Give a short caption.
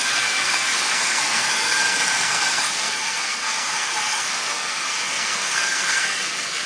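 Model railway trains running on track: the steady whirring hum of small electric locomotive motors and wheels on rail, with faint whining tones that drift up and down in pitch as the trains pass.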